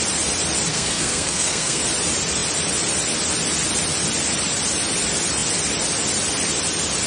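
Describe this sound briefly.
A thin waterfall splashing steadily into a pool: a continuous, even hiss of falling water that does not change.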